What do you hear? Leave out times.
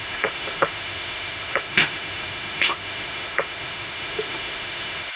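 Dry branches and twigs from a firewood pile cracking and knocking together as they are handled.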